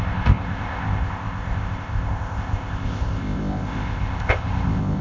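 Outdoor road-traffic noise with a low, fluctuating wind rumble on the phone microphone, and a short faint horn-like tone about three and a half seconds in.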